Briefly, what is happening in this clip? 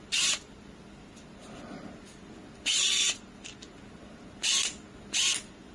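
Precision screwdriver working the tiny decorative screws of a metal fidget button: five short mechanical bursts.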